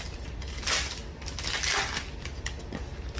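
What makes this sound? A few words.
card pack wrapper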